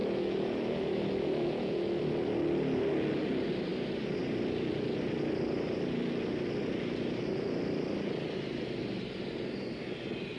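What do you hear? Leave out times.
Propeller airliner's engines running steadily with the propellers turning.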